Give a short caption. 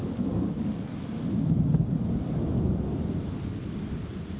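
Heavy rain hisses steadily throughout.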